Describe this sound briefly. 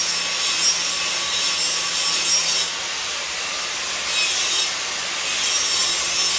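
A few handling clicks.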